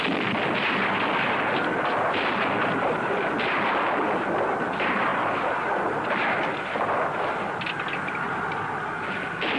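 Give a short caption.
Film battle soundtrack: rifles firing almost without pause, many shots overlapping, with shouting voices mixed in.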